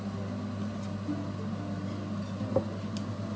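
A steady low hum from a running kitchen appliance. Near the end come a soft knock and two or three sharp light clinks from tongs and plates being handled.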